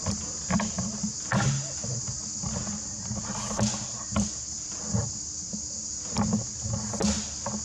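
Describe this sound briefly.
A steady, high-pitched insect chorus runs throughout.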